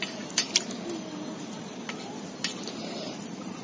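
Coriander leaves swished by hand in water in a stainless steel bowl, with a few sharp clinks of fingers against the metal bowl.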